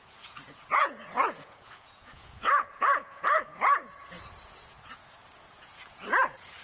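Small dog barking: seven sharp barks, a pair, then four in quick succession, then a single bark near the end.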